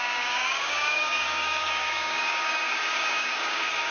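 A POPOMAN 20-volt brushless cordless 6.5-inch orbital polisher running with no load, held up in the air. Its motor whine climbs in pitch over about the first second, then holds steady. It is pretty noisy.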